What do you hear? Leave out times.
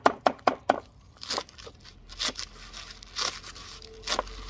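Kitchen axe chopping green leaves on a wooden chopping block.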